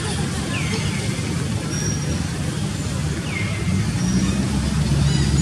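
Steady low rumble of a vehicle engine running nearby, with two short, high, falling chirps about a second in and about three and a half seconds in.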